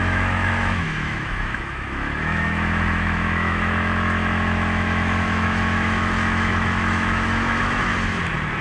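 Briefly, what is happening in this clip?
CFMOTO CForce 500S ATV's single-cylinder engine running under throttle, its pitch falling and rising a few times with speed.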